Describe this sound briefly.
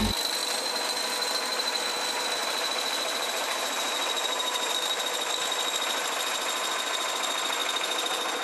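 Heavy logging machinery's engine running steadily at idle, with a thin high whine held over it.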